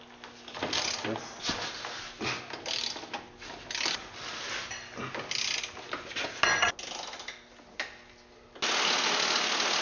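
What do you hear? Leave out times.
Power tools whirring in short bursts as bolts under the car are run out, mixed with clanks and rattles of hand tools and metal parts.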